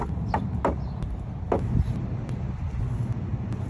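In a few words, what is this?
power tool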